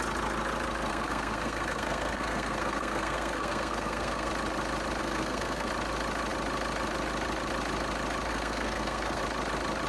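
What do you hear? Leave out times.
Opel Astra H's 1.9-litre Z19DT four-cylinder turbodiesel idling steadily just after a start.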